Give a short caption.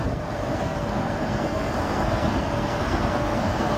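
1977 Ford L8000 dump truck's six-cylinder turbo diesel running steadily.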